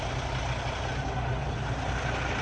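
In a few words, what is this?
truck engine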